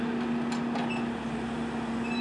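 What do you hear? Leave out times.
John Deere backhoe loader's diesel engine running steadily at constant throttle, with occasional sharp knocks as the boom-mounted sheepsfoot compaction wheel works the dirt.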